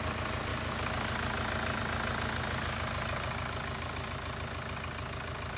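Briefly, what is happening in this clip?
Mitsubishi Canter truck's engine idling steadily.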